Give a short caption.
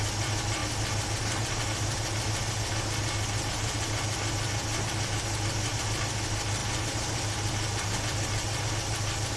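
Carbureted Chevy 350 small-block V8 idling steadily.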